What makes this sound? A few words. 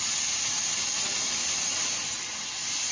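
steam locomotive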